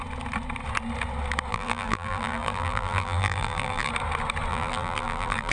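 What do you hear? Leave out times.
Traxxas Summit RC truck driving over wet ground, heard close up from a camera mounted on the truck: a steady drone from its electric motor and drivetrain, with many sharp clicks and knocks.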